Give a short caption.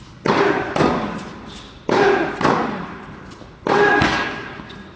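Tennis rally on an indoor court.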